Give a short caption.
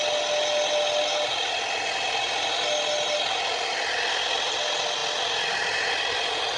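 CNC router spindle with a fine engraving bit cutting grooves into a wooden sheet: a steady high machine whine over a hiss of cutting, with a thin tone that drops in and out.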